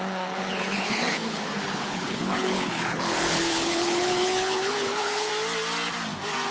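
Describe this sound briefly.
Racing car engine at high revs.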